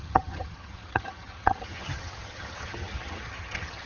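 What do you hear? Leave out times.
Diced vegetables (zucchini, tomatoes, peppers, onion) sizzling in a frying pan while being stirred with a wooden spoon. Several sharp knocks of the spoon against the pan are the loudest sounds.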